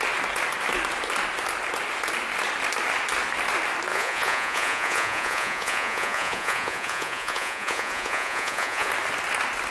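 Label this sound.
applause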